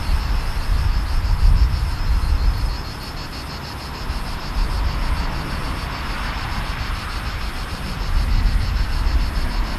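Insects chirping in a steady, high, rapidly pulsing buzz over a low rumble; the rumble drops away about three seconds in and swells again near the end.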